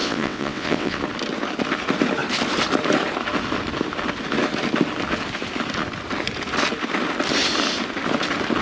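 Mountain bike rolling over rough, gravelly ground: a steady, dense crackle of tyres on stones and small rattles from the bike.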